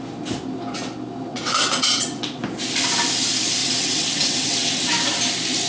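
Dishes clinking in a kitchen sink, then the tap running in a steady stream for about three seconds before cutting off suddenly.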